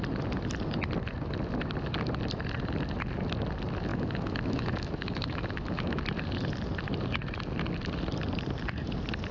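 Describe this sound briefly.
Car driving on a wet road in drizzle: steady tyre and wind noise, with many small scattered ticks.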